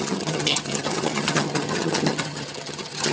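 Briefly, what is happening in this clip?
Cassava being ground.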